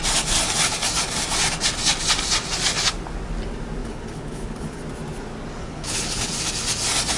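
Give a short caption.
Wide bristle brush scrubbing oil paint across a canvas in quick repeated strokes, laying in the sky wet-on-wet.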